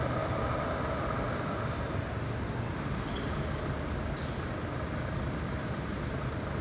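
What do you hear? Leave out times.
Large coach bus's diesel engine running steadily as the bus pulls away, its sound easing slightly as it moves off.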